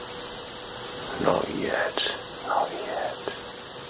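A man's faint whispered speech in short phrases, over a low steady electrical hum.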